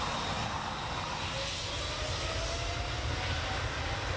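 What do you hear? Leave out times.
Airliner engines running loud and steady: a deep rumble under a dense roar.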